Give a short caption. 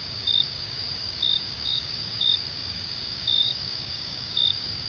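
Crickets chirping.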